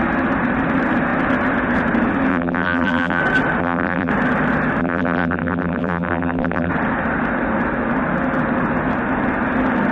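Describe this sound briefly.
Moscow metro 81-717.5 'Nomernoy' train at a station platform: a loud, steady hum and rumble from the train.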